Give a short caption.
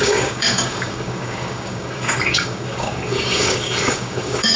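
Metal spoon and chopsticks clinking lightly against a soup bowl a few times while eating.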